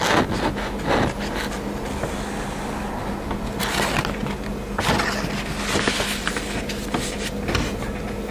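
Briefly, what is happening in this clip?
Rustling and scraping of a paper sheet of foam stickers being handled by fingers, in irregular bursts with scattered small clicks and taps, over a faint steady hum.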